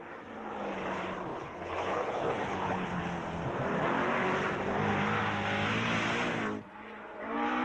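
Rally car engine running hard on a special stage, growing louder over several seconds, then cut off suddenly about seven seconds in. A second engine sound starts to rise near the end.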